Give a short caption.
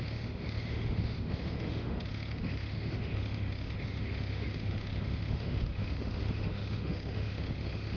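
Tractor diesel engine running steadily, heard close up from the driver's seat as the tractor drives over the field.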